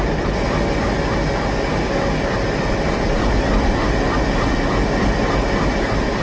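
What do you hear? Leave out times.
WDM3A diesel-electric locomotive's ALCO 16-cylinder turbocharged engine idling steadily while standing at a platform.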